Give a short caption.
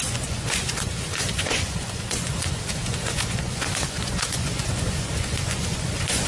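Firewood burning in a fireplace, crackling with frequent, irregular sharp pops and snaps over a steady low rumble of the flames.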